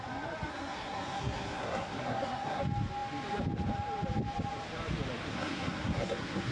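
Construction-site machinery running with a steady whine that stops about four and a half seconds in, under men's conversation and a steady background rumble.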